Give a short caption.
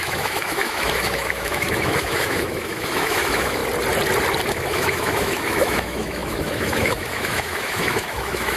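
River water rushing and sloshing around a camera held half-submerged at the surface of a shallow, rocky stream.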